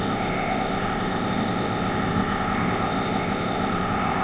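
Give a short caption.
Motorboat engine running flat out, loud and steady.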